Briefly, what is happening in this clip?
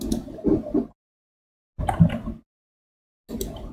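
Computer keyboard keys and mouse clicks, in five short clusters of clicking, each starting and cutting off suddenly with dead silence between.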